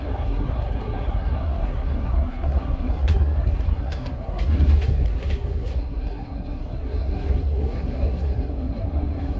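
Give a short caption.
Steady low road rumble and engine drone inside a moving double-decker bus at highway speed.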